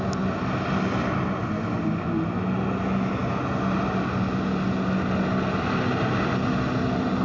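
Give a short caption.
Personal watercraft engine running hard to pump water up the hose to a water-powered jetpack, a loud steady engine tone over the rush of the jetpack's water jets.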